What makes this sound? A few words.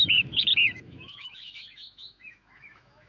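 bulbul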